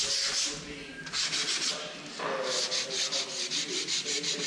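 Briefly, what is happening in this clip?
Hand sanding of a glass-fibre (GRP) boat hull with a sanding block.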